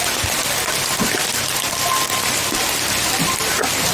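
Light rain: scattered drops ticking sharply over a faint steady hiss, with one dull thump near the end.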